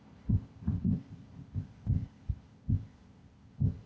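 Keys being typed on a computer keyboard: short, soft thumps at irregular intervals, about two a second, over a faint steady hum.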